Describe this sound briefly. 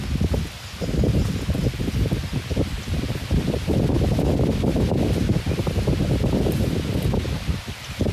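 Wind buffeting the microphone.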